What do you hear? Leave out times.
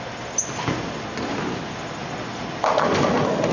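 Bowling alley sounds.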